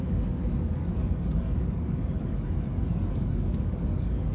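Steady cabin noise inside a passenger airplane on its approach to landing: a deep, even rumble of engines and rushing air, with a faint steady hum under it.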